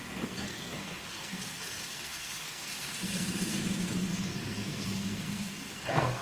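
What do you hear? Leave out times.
Saxon class I K narrow-gauge steam locomotive No. 54 moving off.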